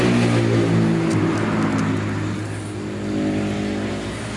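A motor vehicle's engine running, its pitch wavering slightly; loudest in the first second, easing off, then picking up again about three seconds in.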